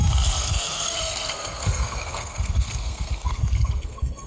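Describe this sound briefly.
Small electric motor and gearing of a battery-powered Simplex model locomotive running along garden-railway track, with wind gusting on the microphone.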